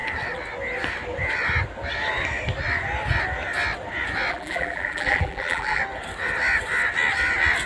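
A flock of birds calling: many short calls, several a second, overlapping with no real pause.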